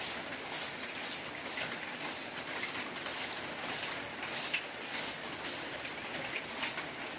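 Broom sweeping a concrete ledge: quick swishing strokes about twice a second over a steady hiss.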